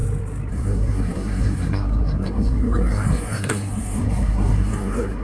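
Sany SY55C mini excavator's diesel engine running steadily while the machine works and swings its boom, with a few sharp clicks.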